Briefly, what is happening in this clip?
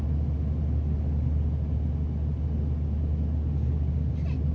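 Cabin noise inside a Dash 8-300 turboprop airliner on final approach: a steady low drone from its two turboprop engines and propellers, with airflow noise, holding even with no change in power.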